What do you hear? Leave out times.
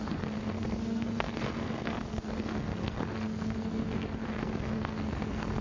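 A multirotor drone's electric motors and propellers buzzing steadily, close to the onboard camera, the pitch wavering slightly up and down as the drone holds its position. Wind rushes across the microphone.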